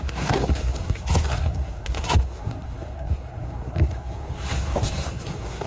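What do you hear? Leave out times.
Handling noise of a fabric-and-rubber cargo liner panel being pushed and fitted against carpeted trunk side trim: irregular scraping and rustling with scattered knocks.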